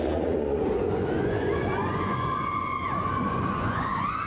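Roller coaster train running through a dark tunnel: a loud, steady rumble of the cars on the track, with long wailing tones that slide up and down over it from about halfway in.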